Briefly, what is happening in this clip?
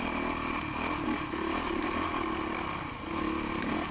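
Honda CRF450R single-cylinder four-stroke dirt bike engine running steadily while riding a rocky trail, with occasional clattering knocks from the bike over the stones.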